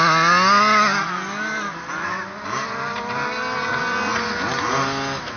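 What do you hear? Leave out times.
Several radio-controlled cars' small engines revving up and down at once as they lap the track, each pitch rising and falling with throttle, swelling louder several times as cars pass close.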